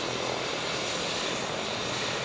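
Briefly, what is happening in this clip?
Landed rescue helicopter's engines running steadily, a constant mechanical drone with a higher whine over it and no change in level.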